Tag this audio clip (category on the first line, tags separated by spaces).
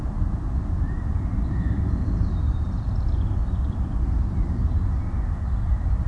Soundscapes > Nature
raspberry-pi soundscape field-recording meadow phenological-recording nature natural-soundscape alice-holt-forest